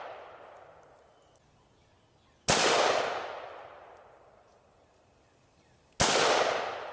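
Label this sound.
gunshots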